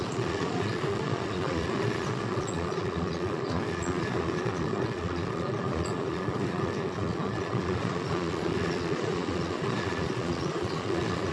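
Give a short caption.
Fabric checking machine running continuously, cloth feeding through its rollers, a steady mechanical rumble and rattle with light ticks here and there.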